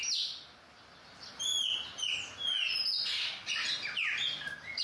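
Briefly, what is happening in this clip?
Chopi blackbird (Gnorimopsar chopi) singing: a fast, varied run of whistles and chirps, almost without a break.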